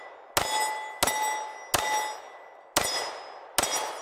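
Springfield Armory EMP4 9mm pistol fired five times in quick succession. Each shot is followed by the ringing clang of a steel target being hit.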